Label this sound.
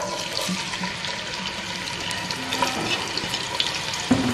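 frying onions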